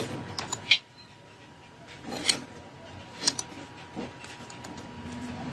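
A few quiet, sharp computer-mouse button clicks, a second or so apart, over a faint steady tone.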